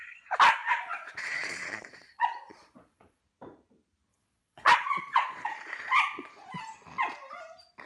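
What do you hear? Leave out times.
A dog barking and yipping in repeated short bursts with pauses, some calls wavering up and down in pitch.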